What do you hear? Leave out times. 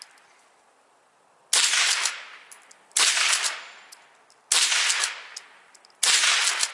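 Henry pump-action .22 LR rifle firing at a steady pace.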